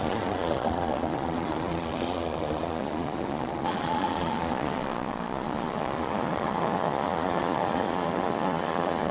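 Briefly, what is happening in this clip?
Street trams rolling past on city rails: a steady rumble of steel wheels on track mixed with traffic, with brief faint wheel squeals.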